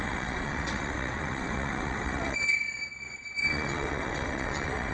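Tower crane hydraulic climbing unit running steadily as the telescoping ram pushes the crane up the mast, a rushing noise with a thin steady whine above it. About two and a half seconds in, the rush drops away for roughly a second while the whine carries on.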